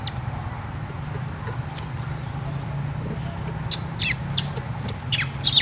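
High-pitched animal squeaks: one wavering squeal about two seconds in, then several short squeaks that each drop sharply in pitch near the end, over a steady low hum.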